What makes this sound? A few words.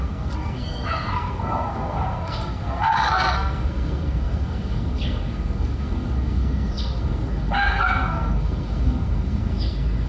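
animal call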